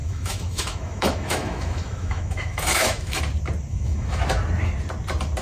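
Light handling noises as duct tape is pressed and smoothed onto a small fingerboard ramp: scattered soft clicks and rustles, with a sharper crackle about three seconds in, over a low steady hum.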